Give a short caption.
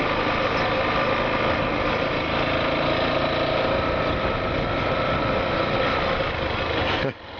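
Yamaha Factor 150 motorcycle's single-cylinder engine running steadily while ridden at low speed.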